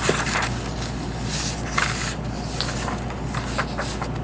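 Paper pages of a handmade junk journal being turned and handled by hand: soft rustles of paper with a few light ticks, over a steady low hum.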